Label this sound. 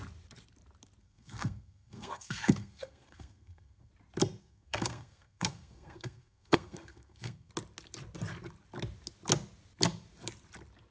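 slime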